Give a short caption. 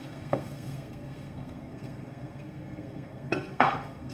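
Clinks and knocks of kitchen items handled on a countertop, among them a metal insulated bottle being picked up and set down.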